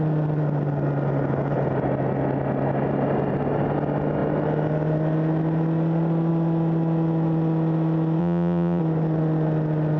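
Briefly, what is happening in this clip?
Suzuki GSX-R600's inline-four engine running at steady cruising revs under a rush of wind noise.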